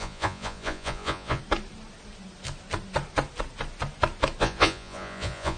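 Felting needle stabbing repeatedly into wool: a faint, quick tapping at about four strokes a second, with a short pause partway through.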